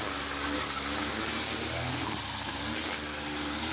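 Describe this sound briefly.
Kawasaki TJ45 two-stroke brush cutter running under load while cutting overgrown grass, its engine speed rising and falling repeatedly.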